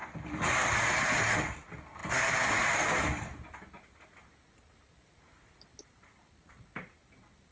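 Knitting machine carriage pushed across the needle bed to knit plain rows: two passes of about a second each, a swishing rattle of the carriage running over the needles. A few faint clicks follow near the end.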